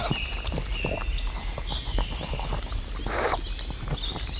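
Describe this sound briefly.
Pug gnawing and chewing on a tomahawk steak bone: scattered clicks and crunches, with a few louder bursts of snuffling breath. Birds sing in the background.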